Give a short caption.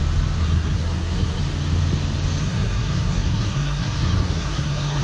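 Diesel engine of a heavy vehicle running steadily.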